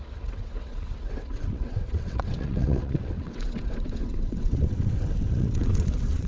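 Mountain bike riding down a leaf-covered dirt trail: wind buffeting the camera microphone over the rumble of the tyres on the ground, with scattered knocks and rattles from the bike.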